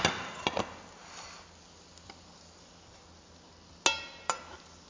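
A metal spoon knocking and clinking against a frying pan and a ceramic plate as gnocchi are served out: a quick cluster of knocks at the start, then two ringing clinks about four seconds in.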